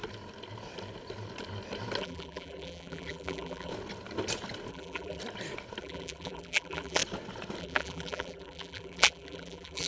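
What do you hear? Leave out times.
MSC mountain bike ridden fast over a rough dirt singletrack, picked up by a camera on the handlebars: a steady rattle of the bike with irregular sharp knocks and clatter from bumps, coming in several louder clusters.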